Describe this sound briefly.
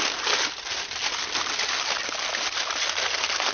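Aluminium foil being folded and scrunched by hand into a closed packet: continuous crinkling.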